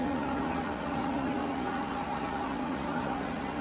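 Concrete conveyor truck's engine running steadily: an even machine hum with a constant low tone.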